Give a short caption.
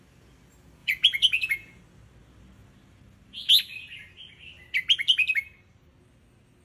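Red-whiskered bulbul singing.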